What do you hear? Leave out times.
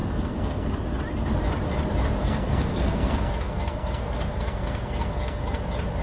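Diesel engine of an HBU-20 locomotive running while it stands.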